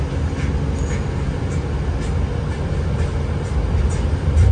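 Interior ride noise of a 2021 Nova Bus LFS Hybrid transit bus under way: a steady low rumble of drivetrain and road, with faint scattered ticks and rattles. A louder low thump comes just before the end.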